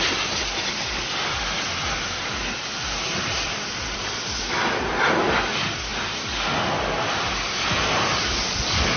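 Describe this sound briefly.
Handheld blow dryer running, a steady hiss of rushing air as it is aimed into a dog's curly coat.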